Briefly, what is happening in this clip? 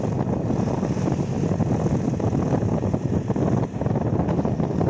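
Wind buffeting the microphone over the engine and tyre noise of motorcycles riding along the road.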